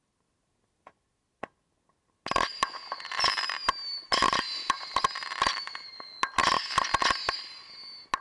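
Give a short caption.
Consumer fireworks fired close to the microphone: a rapid string of sharp bangs mixed with repeated whistles that fall slightly in pitch.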